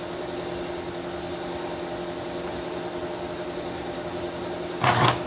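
A steady background hum with a few fixed tones, and about four and a half seconds in two brief scuffing rustles as thin plywood model-boat parts are handled on a workbench.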